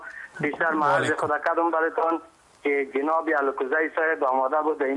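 Only speech: a man talking over a telephone line, his voice thin and narrow, with a short pause about two seconds in.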